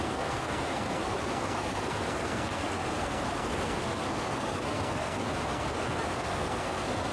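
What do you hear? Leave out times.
Mountain stream cascading over boulders: a steady rush of water, even and unbroken throughout.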